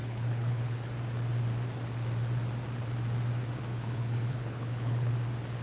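A steady low hum with a faint hiss above it, swelling and easing gently every second or two.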